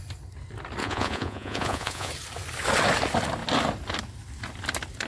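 Plastic sack and dry reeds rustling and crinkling as a large tilapia is handled and put into the sack, with a louder crackling burst about two and a half seconds in, over a low steady rumble.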